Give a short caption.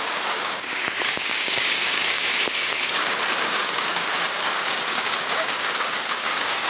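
Heavy hail falling: a dense, steady hiss made of countless small sharp clicks of hailstones striking the ground, foliage and corrugated roofs.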